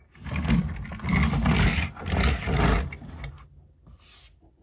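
A man growling in imitation of a tiger's roar, in a few swelling surges lasting about two and a half seconds.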